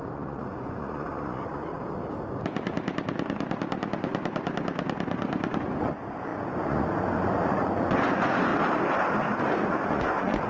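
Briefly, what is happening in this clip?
Several bursts of rapid automatic gunfire from a military helicopter over the steady noise of its rotor and engine.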